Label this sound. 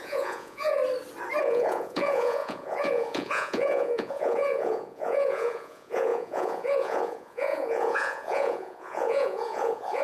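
dog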